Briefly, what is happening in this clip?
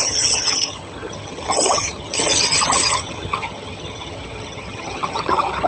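Shimano Vanquish 2500S spinning reel cranked in four short bursts, its rotor and line giving a high hiss, as a wobbler is twitched in.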